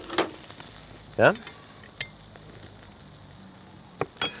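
Freshly seared hot pork tenderloin sizzling faintly in a wine, olive oil and pimentón marinade, with a few clinks of metal tongs against the bowl. A brief vocal sound comes about one and a half seconds in.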